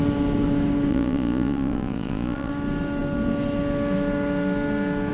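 Electric motor and propeller of an FMS 2000mm DeHavilland Beaver RC plane in flight, giving a steady whine that dips briefly in pitch about halfway through and then recovers, over a low wind rumble. The sound cuts off abruptly at the very end.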